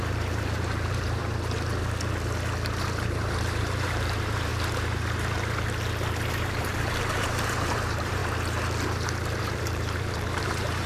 afternoon sea, Novigrad, Croatia - eavesdropping: under straw hat
as lazy cat would do - under a straw hat, listening to the sea voices
11 September 2012